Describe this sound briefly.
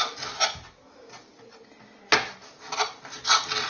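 Kitchen knife cutting boneless chicken thighs into rough pieces on a glass chopping board, the blade scraping and tapping against the glass. It comes in two bursts.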